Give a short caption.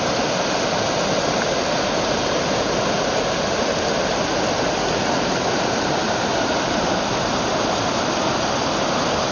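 A shallow river rushing over rocky ledges and small rapids, a steady even rush of water.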